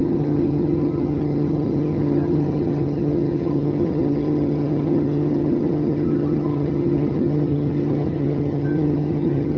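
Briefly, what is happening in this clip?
Steady cabin drone of a Boeing 737 airliner in flight, heard inside the cabin by the wing: engine hum with a few held tones over a rush of airflow.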